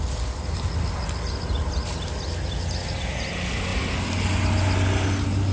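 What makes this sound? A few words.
insects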